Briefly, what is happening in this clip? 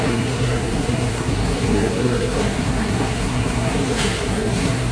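Plastic injection-moulding machinery running: a steady machine hum with a held whining tone, and a few sharp clicks and knocks scattered through.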